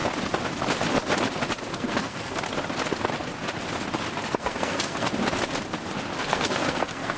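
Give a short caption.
Strong gusting wind buffeting a tent, the fabric rattling, heard from inside the tent.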